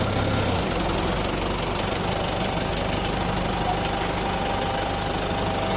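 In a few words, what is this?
forklift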